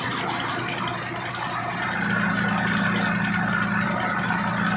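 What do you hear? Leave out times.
Diesel engines of a JCB 3DX backhoe loader and an idling Mahindra Arjun 555 tractor running steadily while the backhoe works its arm to load the trailer.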